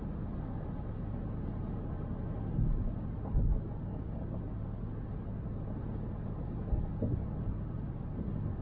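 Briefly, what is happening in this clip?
Car driving on city streets: steady low road and engine rumble, with a few brief thumps.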